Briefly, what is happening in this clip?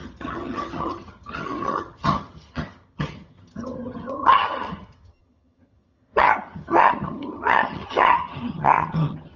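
Small dog barking in runs of short, sharp, high barks, with pauses between the runs.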